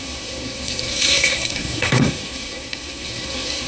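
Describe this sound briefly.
Blended pepper and pumpkin-seed paste frying in oil in a pot under a glass lid, a low steady sizzle.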